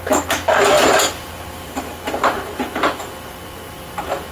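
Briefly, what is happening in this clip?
Electric sewing machine stitching through fabric at a steady speed, its motor whine rising as it starts.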